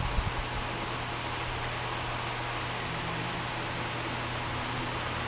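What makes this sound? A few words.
background noise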